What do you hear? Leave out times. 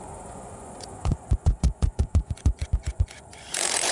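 Cordless impact wrench driving the variator nut on a scooter's belt drive.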